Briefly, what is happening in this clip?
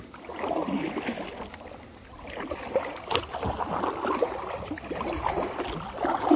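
Kayak paddle strokes splashing and dripping in calm water, with the hull swishing through lily pads and pickerelweed.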